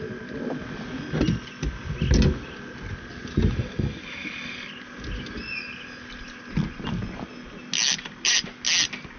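Fishing tackle knocking against a small boat as rods are handled, the loudest knock about two seconds in, then five short bursts near the end as a spinning reel is worked.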